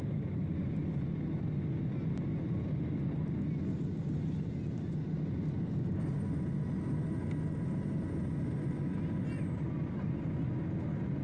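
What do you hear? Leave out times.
Steady, loud cabin noise of a jet airliner in flight, engine and airflow heard from a window seat over the wing.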